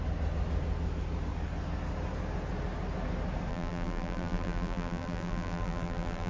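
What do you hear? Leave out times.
The 14D40 two-stroke V12 diesel of a 2M62 locomotive running steadily.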